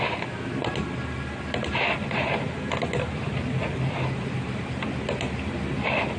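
Computer mouse button clicks: four groups of sharp clicks spaced a second or more apart, several of them in quick pairs, with soft rustling between.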